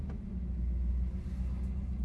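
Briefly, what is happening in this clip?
1967 Mercury Cougar's V8, on Holley Sniper fuel injection, running under light throttle at low road speed, heard from inside the cabin as a steady low rumble.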